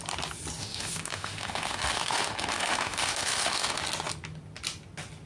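Thin plastic packet crinkling and rustling as it is squeezed and handled and a compressed sponge slides out of it. The crinkling stops about four seconds in, leaving a couple of soft ticks.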